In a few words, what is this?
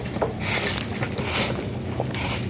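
broom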